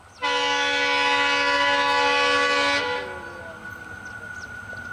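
WDM-3A diesel locomotive's horn sounding one long, steady blast of about two and a half seconds, then cutting off. Afterwards the running noise of the approaching train slowly grows.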